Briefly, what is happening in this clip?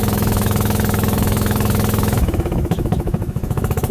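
Motorboat engine running loudly at speed.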